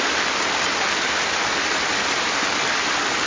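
Steady rushing of flowing river water, an even hiss that holds without change.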